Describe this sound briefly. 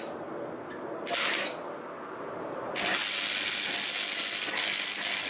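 MIG welder arc laying a small weld joint on a steel exhaust pipe where it meets a flexible pipe section: a few short stabs of noise.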